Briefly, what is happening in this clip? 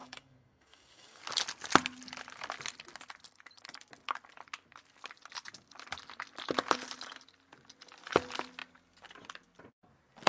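A car tyre rolling over and crushing a series of objects (plastic toys, aluminium soda cans, gummy candy, slime), heard as crunching and crackling in separate bursts broken by sudden cuts.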